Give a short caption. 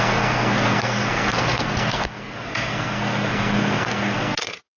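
Steady machine hum, like a fan or motor running, with a low held tone.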